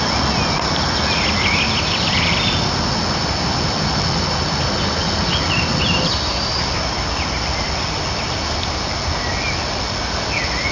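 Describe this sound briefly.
Songbirds singing and calling in scattered short phrases over a steady thin high tone.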